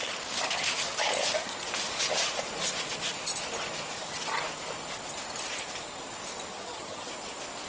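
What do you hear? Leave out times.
Dogs romping in snow: paws crunching and scuffing the snow in quick, irregular footfalls, with a few short dog vocal sounds.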